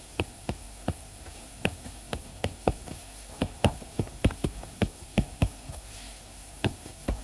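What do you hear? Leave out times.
Stylus tip tapping on a tablet's glass screen during handwriting.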